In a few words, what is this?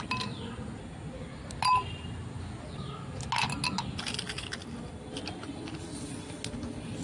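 ice cubes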